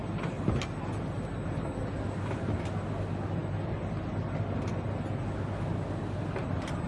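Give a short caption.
VOKEDA VKD M1250 automatic folder gluer running: a steady mechanical drone of belts and rollers.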